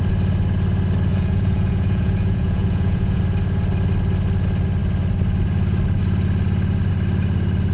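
Yamaha V-Star 1300's V-twin engine running steadily as the motorcycle cruises along a road.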